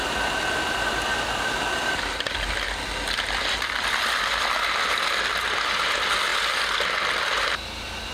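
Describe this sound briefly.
Scattered knife clicks on a wooden cutting board as carrots are cut.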